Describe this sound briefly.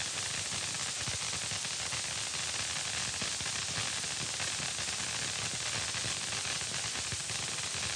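Black Cat Wild Card 500-gram firework fountain spraying sparks with a steady hiss.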